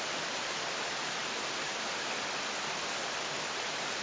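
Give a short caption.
A rocky forest stream running, a steady rush of water.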